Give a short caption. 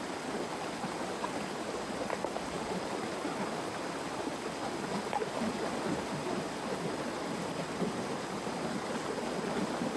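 Shallow stream water rushing steadily over a small cascade of rocks, with a few short splashes as hands work among the stones in the current.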